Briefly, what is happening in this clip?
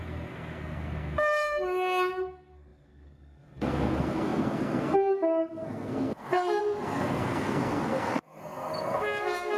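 A string of British passenger trains sounding their horns in quick succession, about eight short blasts, several of them stepping from a high note to a low one. Between the blasts comes the steady rush and rumble of trains running through, with abrupt changes as one clip gives way to the next.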